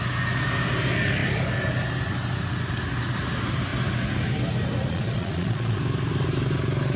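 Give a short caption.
Steady low rumble of motor traffic on a nearby road.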